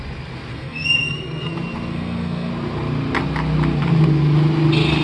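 A motor vehicle's engine running, its hum swelling louder in the second half. Over it come clicks and a brief rustle of a clear plastic tray being handled, and a short high chirp about half a second in.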